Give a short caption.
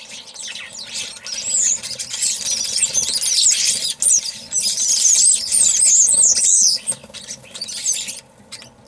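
European starlings chattering in repeated bursts of high calls.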